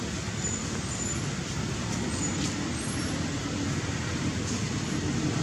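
Steady low rumble of outdoor background noise, with a faint click about two and a half seconds in.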